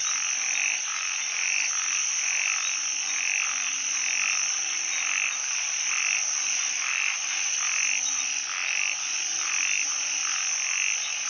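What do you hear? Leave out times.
A chorus of frogs and narrow-mouthed frogs (อึ่ง) calling after rain.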